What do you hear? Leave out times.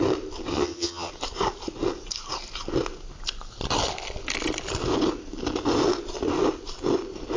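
Crunching bites and chewing of a frozen, sugar-crusted treat: a dense, irregular crackle of crunches.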